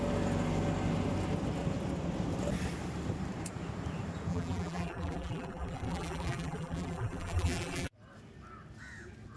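Auto-rickshaw (tuk-tuk) ride: a steady engine drone and wind rush inside the open cab. It cuts off abruptly about seven and a half seconds in, and quieter outdoor ambience with a few short bird calls follows.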